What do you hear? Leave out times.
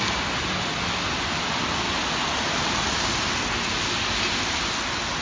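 Steady wet-road street traffic noise: tyre hiss from passing cars and a tram.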